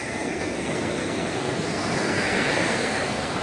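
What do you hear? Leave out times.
Small waves breaking and washing up a sandy beach.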